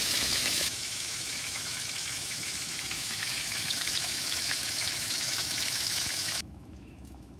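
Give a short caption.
Flour-and-egg-breaded beef cube steaks frying in shallow oil in a stainless steel pan.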